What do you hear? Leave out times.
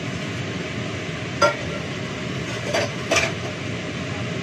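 Stainless steel bowl and utensils clinking on a kitchen counter as food is dished up.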